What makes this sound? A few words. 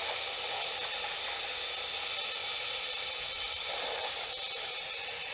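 spray gun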